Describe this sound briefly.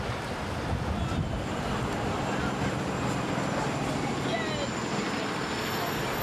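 City street traffic noise: a steady rumble of passing cars and buses, with faint voices of passers-by.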